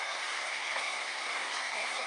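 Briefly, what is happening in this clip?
A small stream flowing and babbling steadily. A continuous chorus of frogs sits over it as an unbroken high band.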